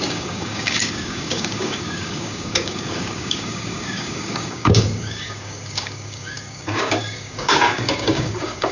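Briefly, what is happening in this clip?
Metal tongs clicking and knocking against an aluminium cooking pot and shrimp shells as boiled shrimp are turned.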